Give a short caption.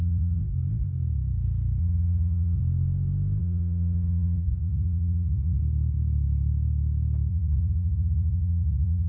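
Yamaha Tracer 900 GT's 847 cc inline-three through an Akrapovic exhaust, ridden at low speed, its engine speed rising and falling through the gears. A few sharp pops come from the exhaust, popping that the owner finds new since the bike's Woolich dyno retune.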